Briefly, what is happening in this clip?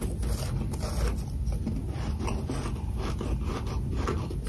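Heavy freezer frost being bitten and chewed.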